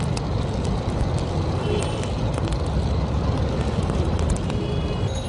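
Street noise with a steady traffic rumble, a few short high beeps, and the crackle of a charcoal fire roasting a corn cob.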